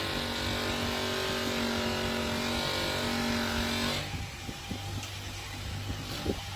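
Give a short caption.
Small steel blade pressed against the spinning wheel of a bench grinder, giving a steady, high pitched whine.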